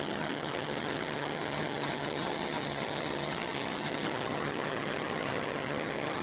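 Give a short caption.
Water pouring over a weir and churning in the pool below: a loud, steady rush.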